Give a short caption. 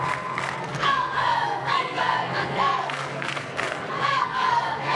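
Basketball crowd in an arena cheering and yelling, with many hands clapping throughout.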